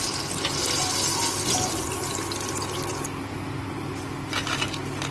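Batter-coated chicken pieces deep-frying in hot oil: a steady sizzle and crackle that eases off about three seconds in. A few light clicks near the end.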